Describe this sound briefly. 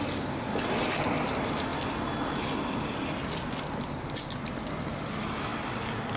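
Traxxas TRX-4 Sport 1/10-scale RC crawler driving over gravel and rock: its electric motor and geared drivetrain whir under the steady crunch of the tyres.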